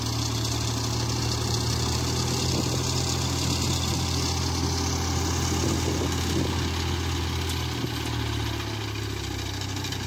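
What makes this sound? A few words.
tractor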